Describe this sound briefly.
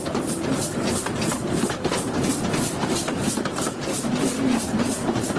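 15-inch gauge miniature steam locomotive pulling away and gathering speed, its exhaust beats coming quicker and quicker, heard from the carriage right behind it. Steam hisses from the open cylinder drain cocks, and the wheels rattle on the track.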